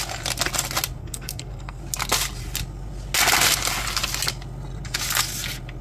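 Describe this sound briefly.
Parchment paper crinkling and tearing in a run of sharp rustles as a baked brownie is lifted out of its tray and freed from the paper. Later come a few faint scrapes of a kitchen knife cutting through the brownie on a wooden board.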